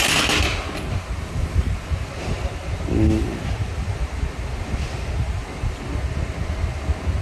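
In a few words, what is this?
bangles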